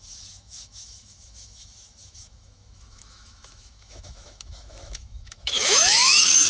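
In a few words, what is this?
angle grinder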